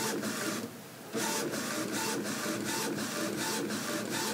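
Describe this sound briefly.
An Epson Stylus S22 inkjet printer, converted into a homemade direct-to-garment printer, printing as its print head carriage sweeps back and forth.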